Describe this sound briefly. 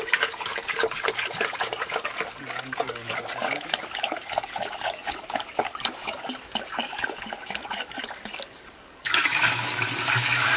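Liquid pouring in several spells: water splashing from a plastic jerrycan into a plastic bucket of curd.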